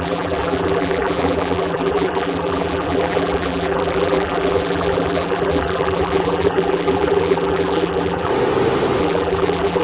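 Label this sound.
drone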